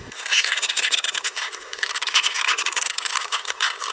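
Scissors cutting through pinned muslin and printed cotton fabric: a faint, irregular snipping and crunching made of many small clicks, starting about a third of a second in, with a brief squeak near the start.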